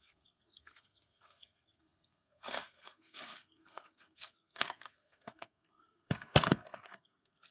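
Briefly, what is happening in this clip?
Dry leaf litter and twigs being crushed and pressed by hand into a raised bed, crackling and rustling in irregular handfuls.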